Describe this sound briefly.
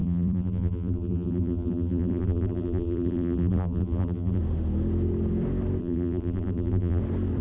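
Polaris RZR Turbo side-by-side being driven along a dirt trail, its engine running steadily.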